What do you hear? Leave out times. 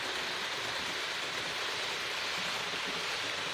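Roco HO-scale ÖBB 1044 model electric locomotive running on Geoline track: a steady whirr of the motor and gears with the rattle of wheels on the rails.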